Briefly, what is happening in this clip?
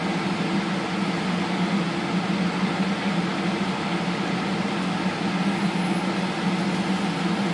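Spray booth extractor fan running with a steady airy whir and a constant low hum.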